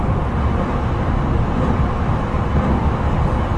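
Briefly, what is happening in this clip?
Inside a JR East E721-series electric multiple unit motor car running on the line: a steady rumble of wheels on rail and the car body.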